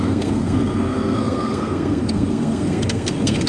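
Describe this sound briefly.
Passenger minibus driving along.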